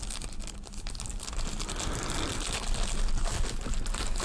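Clear plastic bag crinkling and rustling as hands unwrap a cat litter mat, growing louder toward the end with a few sharp crackles about four seconds in.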